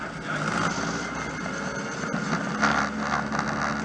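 Rally car's engine running while the car is driven, with tyre and road noise, heard from inside the stripped, roll-caged cabin. A brief louder, rougher patch of noise comes about three seconds in.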